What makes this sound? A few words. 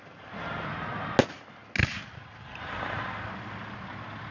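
fireworks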